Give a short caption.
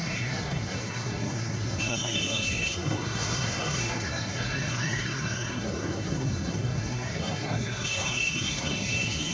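Congested street traffic: car and motorcycle engines running at a crawl.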